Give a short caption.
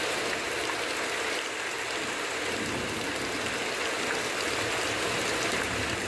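Heavy rain falling on a tin roof: a steady, even hiss with scattered sharp drop hits, and water running off the roof edge.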